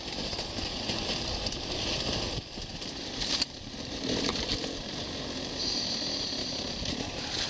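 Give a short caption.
Enduro dirt-bike engine being ridden over rough trail, revving up and down in repeated rising and falling sweeps, with a steady rushing noise and a few sharp knocks as the bike bounces over bumps.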